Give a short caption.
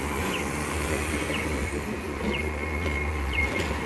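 Downtown street traffic: cars and a bus passing, their engine and tyre rumble swelling and fading.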